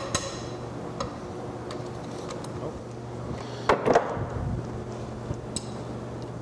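Hand tools on a Ford 5.0 Aluminator V8's aluminium block: sharp metallic snaps with a high ring near the start as a breaker bar cracks the cylinder head bolts loose. About three and a half seconds in comes a louder metal clunk as the cylinder head comes off the block, then a few light clicks.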